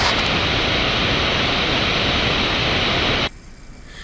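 A steady, even hiss like static that cuts off abruptly about three and a half seconds in.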